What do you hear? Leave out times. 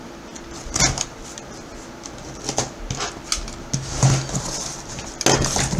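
Cardboard shipping case being handled on a wooden desk: scrapes, taps and knocks of cardboard, with a few sharper knocks.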